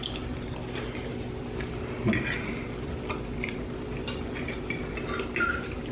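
Forks clinking and scraping on ceramic dinner plates in short, scattered clicks, over a steady low hum.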